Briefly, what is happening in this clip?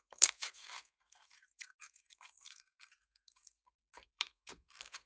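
A thin plastic piping bag crinkling and crackling in the hands as soft clay is worked in it and squeezed out. It comes in irregular bursts.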